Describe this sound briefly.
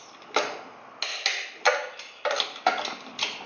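Torque wrench clicking on a truck wheel's lug nuts as they are torqued down.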